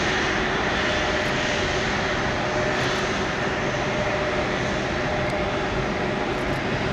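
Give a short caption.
Airbus A330's twin turbofan jet engines running steadily at low taxi power: a constant jet rumble with several steady whining fan tones over it.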